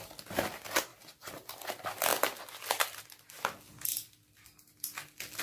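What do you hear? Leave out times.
Plastic film and foam packaging crinkling, rustling and tearing in irregular bursts as it is pulled off and handled.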